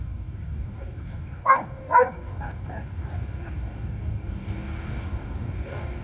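Shepherd-mix dog giving two short, high-pitched whining yips about half a second apart, a little under one and a half seconds in. The trainer reads this vocalizing as frustration at another dog.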